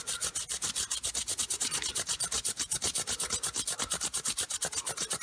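A cotton ball soaked in nail polish remover is scrubbed quickly back and forth over a sneaker's white midsole. It makes a faint, even rubbing of rapid, regular strokes.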